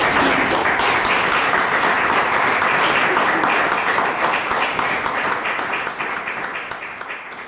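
Audience applauding, beginning abruptly and slowly dying away over the last couple of seconds.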